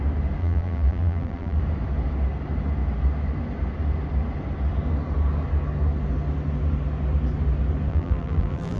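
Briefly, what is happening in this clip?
London Underground Metropolitan line S stock train giving off a steady low electrical hum.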